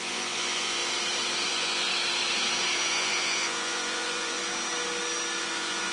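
Shop vacuum and the 710-watt router spindle of a Genmitsu 4040 Pro Max CNC running together steadily, a dense whooshing hiss with a steady whine, while the CNC mills a pocket for a wood inlay. About three and a half seconds in, part of the upper hiss drops away and the pitch of the whine shifts slightly.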